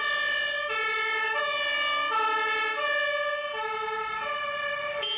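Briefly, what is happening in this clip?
Fire engines in a slow procession. First comes a dense, loud wash of noise with a deep truck-engine rumble that builds as a truck draws near.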